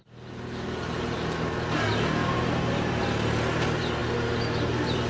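A steady low mechanical hum, growing a little louder about two seconds in, with faint short high chirps over it. The sound drops out for a moment right at the start.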